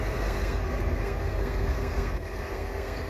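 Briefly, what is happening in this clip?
Diesel locomotives of a freight train rolling slowly past, their engines running with a steady low drone.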